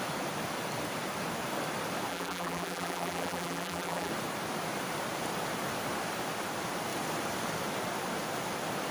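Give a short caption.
Steady, even rush of a shallow river flowing around boulders.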